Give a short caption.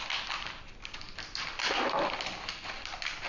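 A wrapper crinkling.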